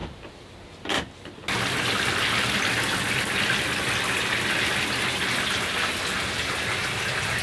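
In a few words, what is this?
shower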